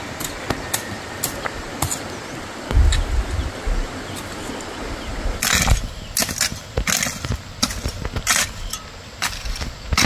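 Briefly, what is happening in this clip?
Hand hoe chopping into dry, stony soil.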